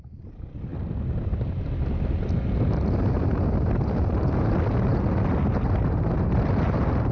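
Wind rushing over the microphone of a camera on a maxi scooter riding at about 45 km/h, with the scooter's running and road noise underneath. It rises over the first second.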